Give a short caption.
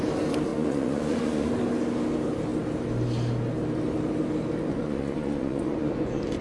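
Canal tour boat's engine running steadily, a drone with several steady pitches.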